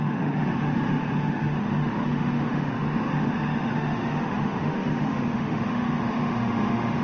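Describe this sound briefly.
Thai Seng rice combine harvester running steadily while cutting and threshing rice: a constant engine drone with the whir of the threshing machinery.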